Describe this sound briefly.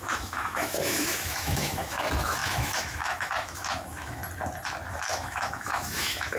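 Two dogs eating from stainless steel bowls: faint, irregular chewing and small clicks of teeth and food against the metal.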